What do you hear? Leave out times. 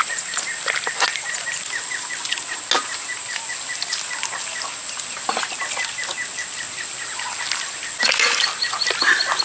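A metal ladle clinks and scrapes against a metal wok and ceramic soup bowls while soup is served, in sharp irregular knocks. Farmyard chickens cluck in the background over a steady high whine.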